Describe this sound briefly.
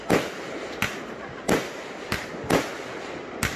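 Aerial fireworks display.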